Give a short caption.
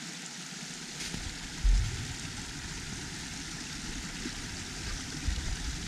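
Small rocky woodland brook running over stones: a steady rush of water.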